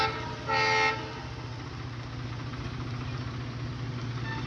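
Two short blasts of a WDG4D diesel locomotive's horn about half a second apart, the second a little longer and louder, over a steady low drone.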